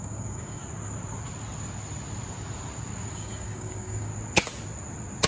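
Steady high chirring of night crickets, then two sharp pops about a second apart near the end, shots from .22 air rifles.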